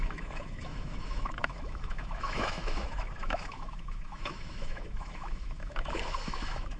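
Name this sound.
water splashing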